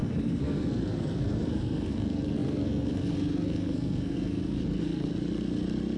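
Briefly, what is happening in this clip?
Yamaha Warrior 350 quad's air-cooled single-cylinder four-stroke engine running under load on a dirt track. Its note holds steady.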